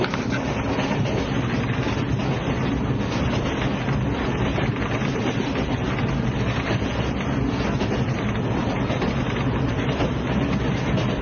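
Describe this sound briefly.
Train running on the track: a steady, loud rumble of wheels on rails that holds evenly without building or fading.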